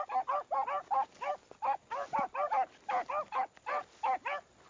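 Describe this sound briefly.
Two beagles baying on a rabbit's track.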